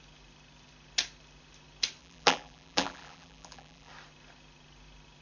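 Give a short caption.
3x3 Rubik's cube being turned in a blindfolded solve, its layers snapping round with sharp clicks.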